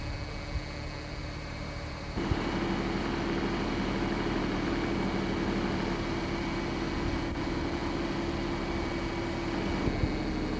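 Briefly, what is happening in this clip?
Steady mechanical hum with hiss.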